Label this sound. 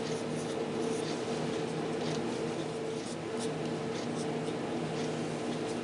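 paintbrush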